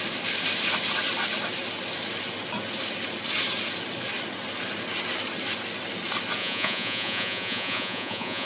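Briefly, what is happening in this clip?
Cabbage, carrot and glass noodles sizzling in a hot wok, stir-fried dry with no water added, as a spatula tosses and scrapes them. The hiss holds steady.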